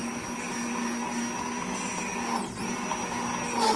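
Handheld immersion (stick) blender running in a jar of thick milk kefir, a steady high motor whine. Its pitch dips briefly about two-thirds of the way through and again at the end as the motor slows and picks back up.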